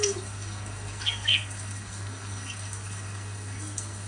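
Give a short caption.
Steady hiss of shower water spraying over a wire birdcage, with a few short budgerigar chirps.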